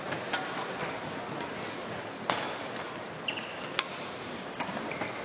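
Badminton rackets striking the shuttlecock in a rally, a few light hits and two sharp, loud ones about a second and a half apart, over the steady murmur of an arena crowd.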